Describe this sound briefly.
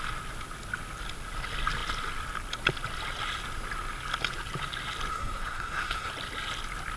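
Water rushing and splashing around a racing kayak as it is paddled down a river rapid.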